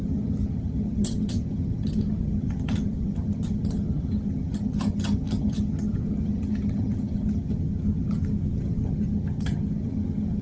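Irregular light clicks and taps of small parts being handled during hand work on motorcycle wiring, over a steady low hum.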